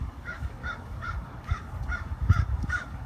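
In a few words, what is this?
crow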